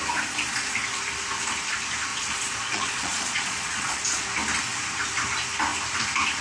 Soundscapes > Indoors
Shower Sounds
Sounds of a shower. Recorded on 22nd August 2025 using the Recorder app on a Google Pixel 9a phone. I want to share them with you here.